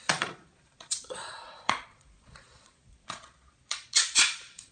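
Fingers picking at and peeling the adhesive security tape off a plastic Blu-ray case: a string of sharp plastic clicks and short scratchy rips, loudest about four seconds in.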